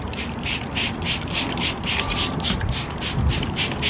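Plastic trigger spray bottle squirted over and over in quick succession, about four short hissing sprays a second, misting liquid onto a bundled shirt.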